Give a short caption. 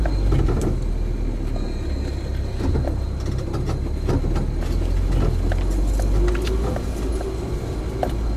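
Inside the cab of a solid-axle-swapped Suzuki Vitara driving slowly along a rough dirt track: a steady low engine drone with frequent clicks and knocks throughout.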